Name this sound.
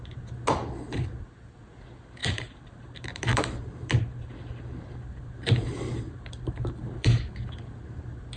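turnout solenoid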